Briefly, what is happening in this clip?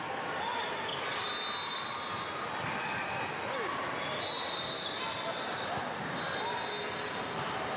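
Volleyball rally in a large gym: a steady din of players' calls and spectators' voices, with sharp hits of hands and forearms on the ball.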